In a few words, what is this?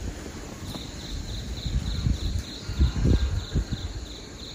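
insect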